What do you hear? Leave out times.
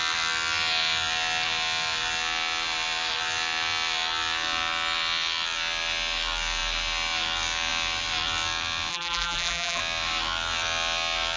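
Electric hair clippers buzzing steadily as they cut short hair close to the scalp.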